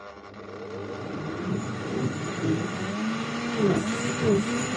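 Olivo countertop blender's motor starting up during its juice program and running, building over the first couple of seconds, its hum dipping in pitch again and again, more than once a second, as the blades churn the contents.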